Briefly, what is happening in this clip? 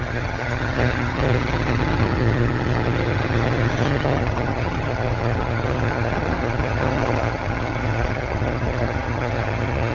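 BMW F 850 GS parallel-twin motorcycle engine running steadily in third gear at low speed.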